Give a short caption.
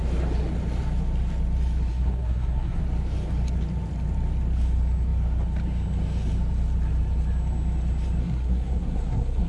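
A fishing boat's engine running with a steady low drone, with a few brief clicks over it.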